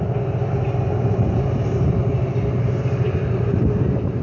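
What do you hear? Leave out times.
Personal watercraft engine running at high revs to drive a Jetovator's water jets through its hose: a steady engine drone mixed with the rush of spray.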